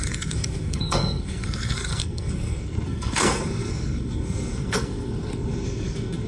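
Badge-reader access at a wooden door: a short high beep about a second in, then a sharp click near the middle, the loudest sound, and a fainter click as the door swings open, over a steady low hum.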